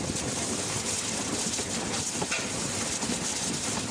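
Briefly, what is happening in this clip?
Narrow-gauge steam train under way: a steady rushing hiss of running noise.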